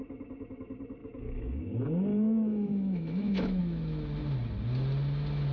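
A car engine is cranked for about a second and a half, catches and revs up sharply. It then runs at high revs that fall back and rise again several times, with a single sharp click a little after halfway.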